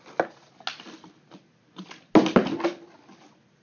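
Plastic water bottle with water in it being flipped and knocking against a cardboard cereal box and a hardwood floor: a couple of light knocks early on, then a louder cluster of knocks about two and a half seconds in as the bottle lands and tumbles.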